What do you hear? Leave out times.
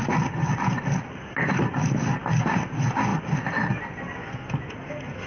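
Stone roller of a sil-batta grinding stone worked back and forth over onions on the stone slab.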